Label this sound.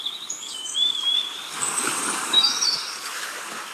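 birdsong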